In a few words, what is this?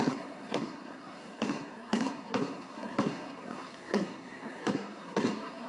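fireworks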